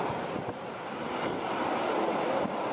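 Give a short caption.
Freight train of double-deck car-carrier wagons rolling past close by, hauled by an electric locomotive: a steady, loud rumble and rattle of steel wheels on the rails, with a few sharper clacks over the rail joints.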